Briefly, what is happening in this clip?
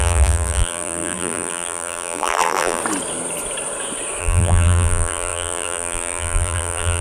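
Steady high-pitched drone of a swamp insect chorus.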